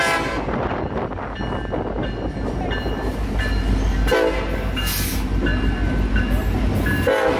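Freight train pulled by diesel-electric locomotives passing close by with a steady low rumble, and the locomotive horn sounding in three short blasts: near the start, about halfway and near the end.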